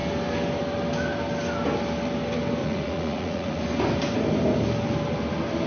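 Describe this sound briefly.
Steady hum of an electric fan with one constant tone, with a few light clicks and rustles of plastic evidence bags being handled.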